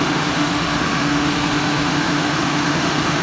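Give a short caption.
Wood-Mizer LT35 portable band sawmill running steadily under load while its band blade saws a wide board off a log: an even, unbroken machine drone with several held tones.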